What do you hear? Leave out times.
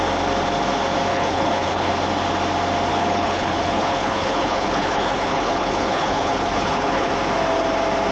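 Train standing at a station platform with its engine and onboard equipment running: a steady drone with a constant whine.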